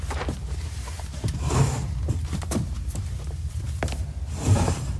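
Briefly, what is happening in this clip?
Footsteps and a few small knocks of a man moving about and handling a chair, over a low steady hum.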